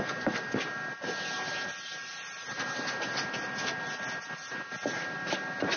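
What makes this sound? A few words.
pressure washer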